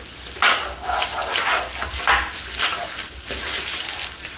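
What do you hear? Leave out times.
Plastic and bubble-wrap packaging rustling and crinkling as the LED grow-light arms are handled and unwrapped.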